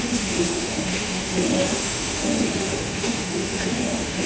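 Kitchen tap running steadily into a stainless steel sink as raw chicken is rinsed under the stream by gloved hands.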